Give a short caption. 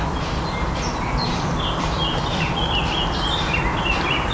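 Steam locomotive working slowly.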